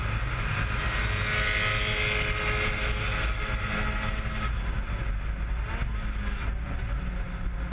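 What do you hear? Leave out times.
Spec Miata race car's four-cylinder engine running at high revs under sustained throttle, heard from inside the stripped cabin, with a steady haze of wind and road noise. The engine pitch holds mostly steady, with small shifts a few times.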